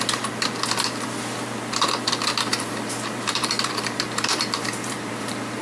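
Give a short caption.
Typing on a computer keyboard: irregular runs of key clicks with short pauses between them, over a faint steady low hum.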